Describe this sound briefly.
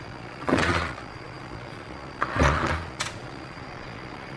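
Plastic parts of an induction cooker being handled and fitted together: two brief scraping rustles, a knock and a few sharp clicks.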